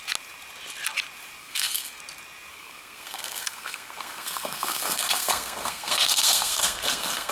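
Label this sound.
footsteps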